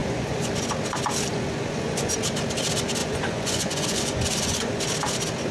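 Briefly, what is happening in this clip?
Thin metal pick scraping and clicking against the tube slots of a truck radiator header, giving irregular light metallic ticks and rubbing, over a steady low hum.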